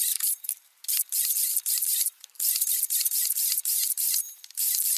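Makita XSH06 36-volt cordless 7-1/4" circular saw cutting one piece after another off timber boards in sped-up footage, a thin high hiss with no low end. It breaks off briefly between cuts, three times.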